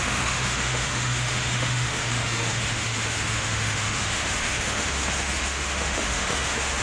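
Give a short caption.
Steady hiss of heavy rain falling on a wet street and pavement, with a low steady hum underneath.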